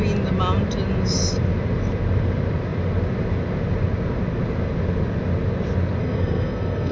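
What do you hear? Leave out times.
Steady low road and engine noise inside a car's cabin, cruising on a highway at about 120 km/h.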